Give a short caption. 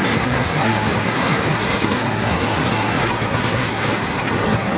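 John Deere 8820 Turbo combine's turbocharged diesel engine and machinery running steadily, with faint high whines coming and going over the rumble.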